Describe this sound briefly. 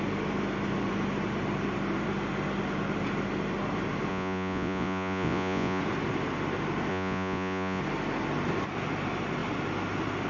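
Swaraj 8100 combine harvester's diesel engine running steadily.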